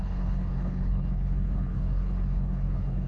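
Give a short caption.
Heavy tow truck's diesel engine running steadily at a constant speed.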